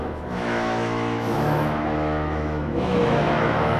Sound effects > Other mechanisms, engines, machines
Hammer drills
The sounds of renovation in a large hangar Tascam DR100 Mk3 and Built-in UNI microphones I wasn't prepared for the recording and didn't have any windshields for the microphones, which is why there are some slight gusts of wind. I hadn't planned on recording, and I just happened to have the recorder with me.